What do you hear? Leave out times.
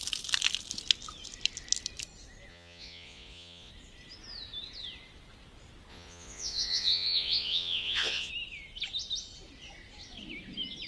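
A songbird singing in several bursts of quick, warbling high phrases.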